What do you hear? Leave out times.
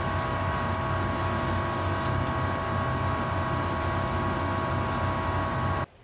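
Shoe-repair finishing machine running steadily, a motor whine with several fixed tones over a grinding hiss, as a white Vibram Christy sole's edge is worked against its sanding wheel.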